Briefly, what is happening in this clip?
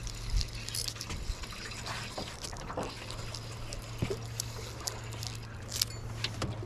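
Water lapping and trickling against a small boat's hull, with light clicks and knocks from handling fishing gear, over a steady low hum.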